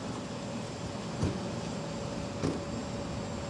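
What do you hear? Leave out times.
Police vehicles' engines running with steady traffic hum on a city street.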